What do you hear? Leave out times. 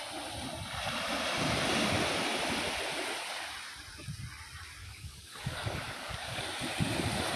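Small sea waves breaking and washing up a dark pebble beach.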